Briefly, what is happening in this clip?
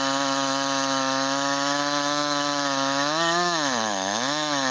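Dolmar PS-5100S 50cc two-stroke chainsaw with a 20-inch bar and full-chisel chain bucking a hackberry log. The engine runs hard and its pitch rises and dips over and over as the chain bites.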